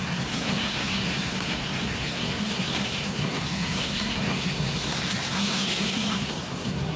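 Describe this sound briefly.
Dry-aged steak sizzling in a stainless steel frying pan with butter: a steady frying hiss full of crackle, over a steady low hum.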